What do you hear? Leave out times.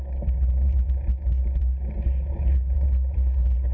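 Riding a fat bike over snow: a steady loud rumble of wind buffeting and tyre noise on the bike-mounted camera's microphone, with scattered clicks and crunches from the tyres and bike.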